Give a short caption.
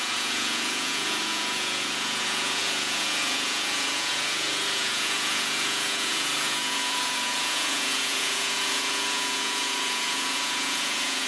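Stone polishing machine running steadily: a constant grinding noise with a thin steady whine through it.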